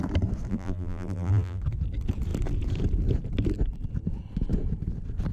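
Handling noise from fingers gripping, rubbing and tapping on the body of a GoPro Hero Session 5: a run of irregular close knocks and clicks over a low rumble.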